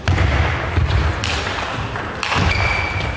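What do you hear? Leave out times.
Table tennis rally: the celluloid ball clicks sharply off the bats and table, mixed with heavy thuds of the players' footwork on the hall floor.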